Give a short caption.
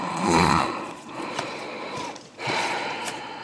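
Close-up eating sounds from a man eating rice and egg curry with his fingers: mouth and chewing noises.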